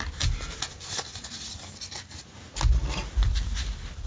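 A stack of Yu-Gi-Oh! trading cards handled by hand, the cards sliding and rubbing against each other with small crisp clicks. A few dull knocks come about three seconds in as the stack is set down on the table and squared.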